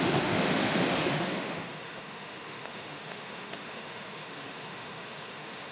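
Small camping gas stove burner hissing steadily under a pot of water, then cutting off abruptly about one and a half seconds in as the flame is shut off. A fainter fast, even high pulsing and light rustling remain.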